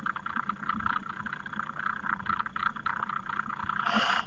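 A person's short, noisy breath near the end, over a faint, steady crackling hiss.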